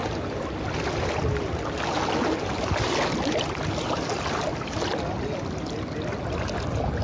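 Water sloshing and splashing irregularly around a man wading waist-deep as he works his hands through the water, gathering in a cast net. There are small splashes throughout and no single loud event.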